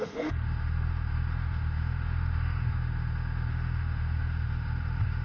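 Snowmobile engine idling steadily. It comes in abruptly, less than half a second in, after a moment of voices.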